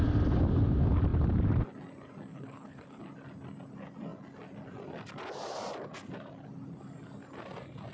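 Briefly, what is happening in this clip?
Wind over the microphone and a Yamaha FZ V3's single-cylinder engine running steadily at highway speed, with one steady engine tone under the wind.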